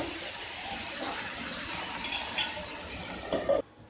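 Chopped onions and tomatoes sizzling in a hot non-stick frying pan while a spatula stirs and scrapes them, with a few light ticks. Near the end there is a knock as the glass lid goes on, and the sound cuts off suddenly.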